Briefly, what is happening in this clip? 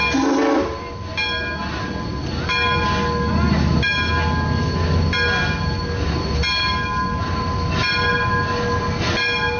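Baldwin steam locomotive at close range.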